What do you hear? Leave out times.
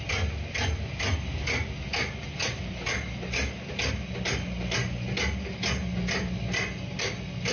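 Backyard roller coaster climbing its lift hill.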